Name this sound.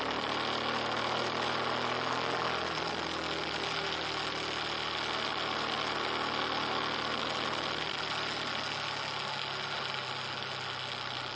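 motorcycle engine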